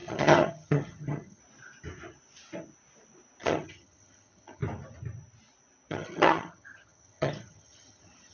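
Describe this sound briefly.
Plastic containers and bottles being lifted out of a refrigerator and set down on a hard countertop.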